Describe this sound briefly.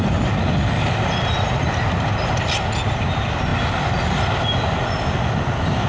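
Komatsu crawler dozer's diesel engine running under load as it pushes earth with its blade, its steel tracks clanking.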